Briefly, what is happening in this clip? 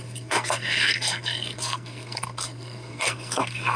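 Small crafting scissors snipping through cardstock around a stamped tree image, in irregular crisp snips and clicks, with paper rustling as the card is picked up and turned.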